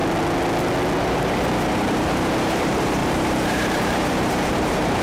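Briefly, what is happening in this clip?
Racing go-kart engine at speed.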